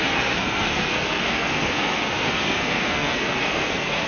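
Muddy floodwater rushing in a torrent down a concrete-walled channel, a steady loud rush. The flash flood from heavy rain is carrying stones and rocks along with it.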